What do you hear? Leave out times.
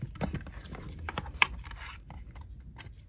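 Handling noise: small clicks, taps and rustles as a power cord is moved and a plastic-cased LED tester is picked up and turned over in the hand.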